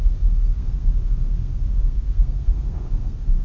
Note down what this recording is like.
… listening to the hum of the morning rush hour on the “Wilhelmstrasse” from inside the attic… I can hear people pulling up the blinds downstairs… I open the window… …im dreieckigen Holzraum des Trockenbodens höre ich dem Brummen der “morning rush hour” auf der Wilhelmstrasse zu… irgendwo unter mir ziehen die Leute ihre Jalousien hoch… ich öffne eine der Dachluken…